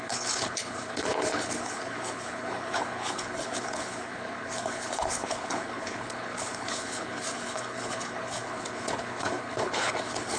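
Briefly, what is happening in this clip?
A small cardboard trading-card box being handled and opened by hand: scattered clicks and taps.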